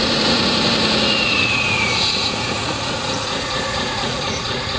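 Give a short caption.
Radio-controlled hydraulic model excavator and dump trucks working, giving a steady engine-like drone.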